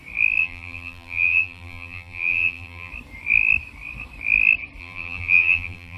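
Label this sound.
animal call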